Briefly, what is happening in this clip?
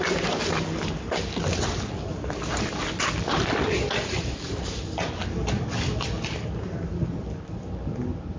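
Scattered, irregular knocks and clicks over a low outdoor background, with faint voices.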